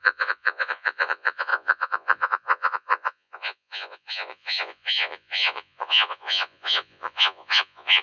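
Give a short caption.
Chukar partridge calling.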